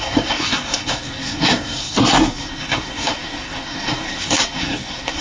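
A cat clawing and biting at a spiral notebook's cover on carpet: irregular scratches and papery scuffs, the loudest a little over two seconds in and again past four seconds.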